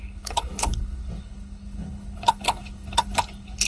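Ignition key and keyring handled at the 2004 Smart Roadster's ignition lock: a series of sharp clicks and jingles, a few in the first second and a quicker cluster near the end, over a steady low hum.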